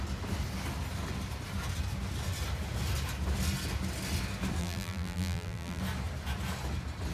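Open-top coal hopper cars of a freight train rolling past close by: a steady low rumble of steel wheels on rail with a rattling hiss, a little louder in the middle.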